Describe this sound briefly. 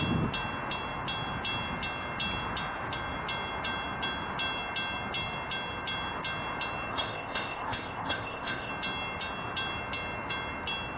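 Amtrak passenger train's horn sounding for a grade crossing.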